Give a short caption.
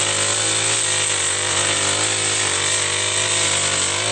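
Chinese-made Honda four-stroke backpack brush cutter running under load while cutting tall grass. Its engine pitch keeps rising and dipping as the cutter bites into the grass and frees up.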